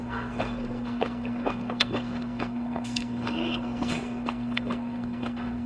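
A person chewing crunchy, not fully fermented kimchi close to the microphone: irregular crisp crunches and small mouth clicks over a steady low hum.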